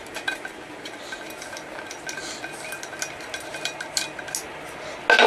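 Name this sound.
frying pan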